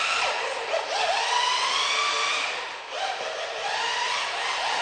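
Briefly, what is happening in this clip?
Brushed electric motor of a 1/10 scale FTX Banzai 4WD RC drift car whining, rising and falling in pitch as the throttle is worked, with a couple of brief let-offs.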